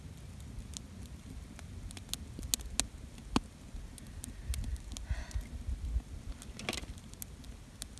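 Small wood campfire crackling, with scattered sharp pops and snaps over a low wind rumble on the microphone.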